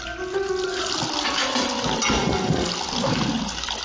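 Orange juice pouring in a thin steady stream into a glass jar, with a sharp knock about two seconds in.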